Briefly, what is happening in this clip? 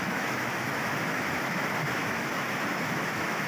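Fast-flowing floodwater rushing in a steady, unbroken wash of turbulent water noise.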